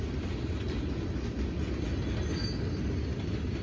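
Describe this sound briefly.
Providence and Worcester freight train passing close by.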